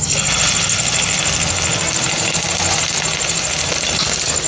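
Fish-roe fritter batter frying in hot oil in a kadai: a steady crackling sizzle that starts just after the batter goes in.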